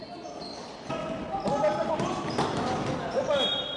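Live basketball game sound in an echoing sports hall: the ball bouncing on the hardwood floor among players' calls and shouts, getting louder about a second in.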